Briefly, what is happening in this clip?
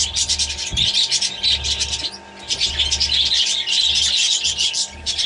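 Budgerigars chattering and warbling in a continuous run of fast, high chirps with only brief breaks, typical budgie courtship chatter from a pair billing beak-to-beak.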